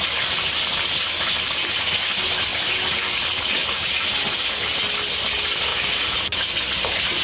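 Chickpea and vegetable curry boiling in a stainless steel wok, a steady hiss of bubbling liquid.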